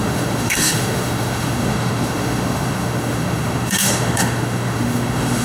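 Spoon and chopsticks clinking against a metal bowl as buckwheat noodles are stirred in broth: one clink about half a second in, then a quick run of three about three and a half seconds in.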